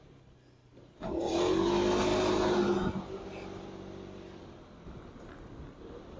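A motor vehicle's engine and road noise surge suddenly and loudly about half a second in, with a steady engine note, then fade away slowly.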